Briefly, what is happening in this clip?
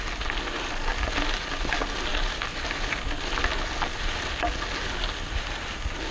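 Mountain bike tyres rolling over a gravel track: a steady crackling crunch of gravel with scattered clicks of small stones.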